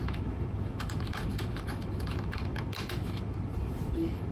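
Scattered light clicks and taps as a USB cable and plug are handled and pushed into a laptop's USB port, with a sharper click about three seconds in.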